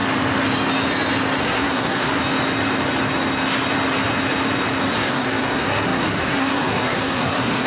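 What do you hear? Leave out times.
Heller four-roll CNC plate rolling machine running as it rolls a metal plate.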